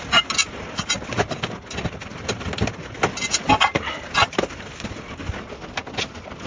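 Irregular metal clinks and knocks of bolts, washers and a steel plow-mount bracket being handled and fitted by hand, with the loudest clank about three and a half seconds in.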